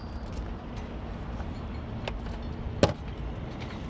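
Hands working tape around a clear plastic hose: a few small clicks and one sharp click about three seconds in, over a steady low rumble with a faint steady hum.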